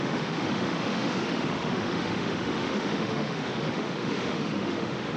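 Ocean surf surging and foaming around shoreline rocks, a steady rush of breaking white water that eases a little near the end.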